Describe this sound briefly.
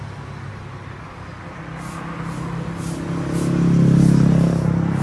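A motor vehicle's engine running as it passes close by.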